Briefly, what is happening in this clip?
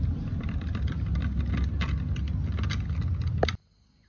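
Puppies eating from an aluminium bowl, many sharp clicks and clinks of teeth and muzzles against the metal over a steady low rumble.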